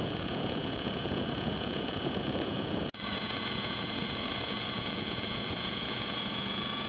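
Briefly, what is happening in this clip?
Motorcycle engine running under way, heard from the moving bike.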